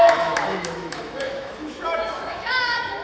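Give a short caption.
Live basketball game in a reverberant gymnasium: the ball bouncing on the hardwood court amid players' and spectators' voices.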